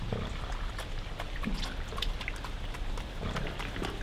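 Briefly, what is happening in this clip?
Raccoons feeding at the edge of a shallow stream: water trickling over rocks, with scattered sharp clicks and a few short low calls.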